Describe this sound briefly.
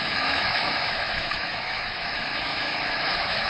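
Off-road motorcycle running steadily while riding along a dirt trail.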